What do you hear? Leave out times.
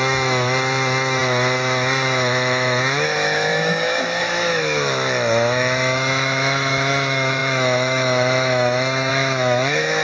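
Gas-powered ice auger running hard as it drills through thick ice.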